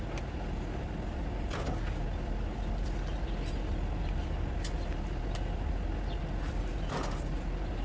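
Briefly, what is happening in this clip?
A steady low machine hum.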